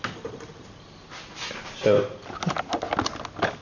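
Plastic ruler and pencil handled on drawing paper: a short scrape or knock about two seconds in, then a quick run of light clicks and taps.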